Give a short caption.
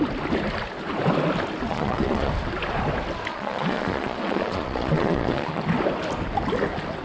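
River water splashing and rushing around a kayak in moving current after a run through rapids: a continuous, uneven wash of small splashes.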